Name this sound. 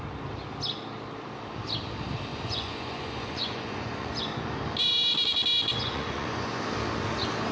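vehicle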